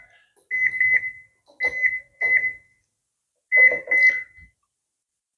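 Control panel of a Haier HWM72-678NZP top-load washing machine beeping as its program selector knob is turned step by step: about seven short, high beeps in uneven groups, stopping about four and a half seconds in.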